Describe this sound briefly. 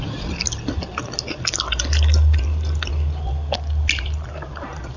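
Close-miked chewing of a mouthful of rice and squid roast, with wet mouth clicks. There is also the squish and scrape of fingers gathering rice and sauce on a paper plate right by the microphone.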